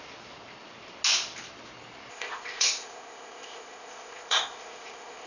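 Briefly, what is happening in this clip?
Small handling noises at a bathroom sink and mirrored medicine cabinet: a scattered series of about six short clicks and knocks of toiletries and the cabinet door.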